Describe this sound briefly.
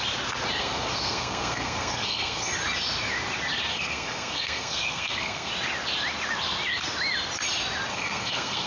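Many small birds chirping and calling in the forest, short scattered calls throughout, over a steady background hiss, with a few sharp clicks.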